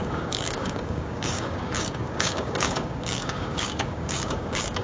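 Ratcheting driver with a T30 Torx bit tightening a shoulder screw into a soft-top's side bow: faint, evenly spaced ratchet clicks about two a second.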